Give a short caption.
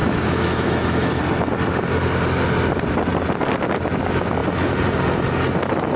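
Small Suzuki motorbike engine running steadily while riding, with wind rushing over the microphone.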